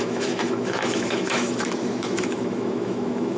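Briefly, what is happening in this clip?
Scattered small clicks and papery rustles of planner stickers being peeled from their sheet and pressed onto a paper page.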